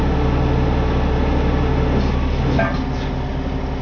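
Tow truck engine running steadily at idle while its winch slowly pulls in, hauling a wheelless car body on dollies out of a garage.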